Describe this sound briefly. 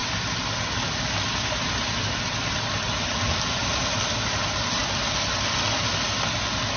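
Steady hum and hiss of a stove with shredded cabbage cooking in a wok.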